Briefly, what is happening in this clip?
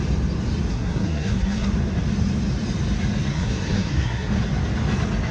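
Locomotive air horn sounding four blasts, long, long, short, long, the standard grade-crossing signal, over the steady low rumble of the car's road noise.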